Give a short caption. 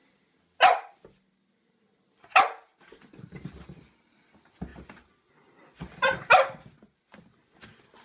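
French bulldog barking in short, sharp single barks.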